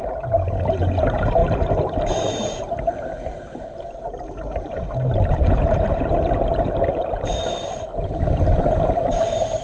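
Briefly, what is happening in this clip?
Scuba breathing underwater through an open-circuit regulator.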